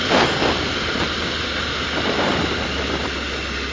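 Wind rushing over the microphone of a motorcycle rider at road speed, with the bike's engine running as a low steady drone underneath.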